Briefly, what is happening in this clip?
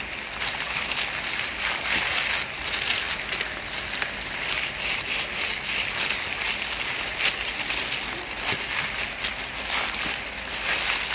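Plastic-gloved hand rubbing marinade into a whole raw chicken on a steel tray: a steady crinkling of the plastic glove with wet squishing and rustling of minced lemongrass and lime leaves.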